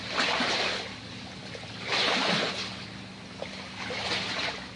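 Water washing in soft swells about every two seconds, over a faint steady low hum.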